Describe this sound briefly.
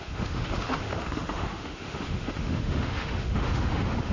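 Riding noise of a mountain bike descending a rocky dirt trail: heavy wind buffeting on the action camera's microphone, with tyres crunching over gravel and frequent sharp knocks and rattles as the bike hits rocks and roots.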